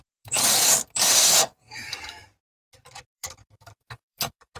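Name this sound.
power tool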